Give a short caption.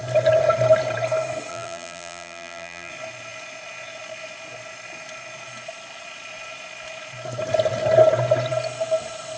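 Scuba diver breathing through a regulator underwater.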